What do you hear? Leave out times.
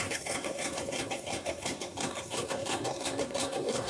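Donkey-driven gear toka (fodder chaff cutter) running, its gearing clattering with a fast, even ticking that keeps up steadily.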